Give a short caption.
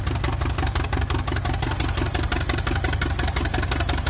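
Engine of a vintage Holt crawler tractor running steadily, with an even, rapid firing beat.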